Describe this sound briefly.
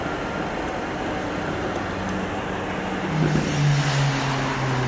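Road and rail traffic noise.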